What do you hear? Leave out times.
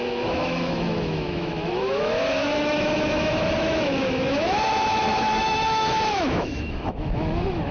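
Brushless motors and propellers of a small FPV racing quadcopter whining, heard through its onboard camera, the pitch rising and falling with throttle.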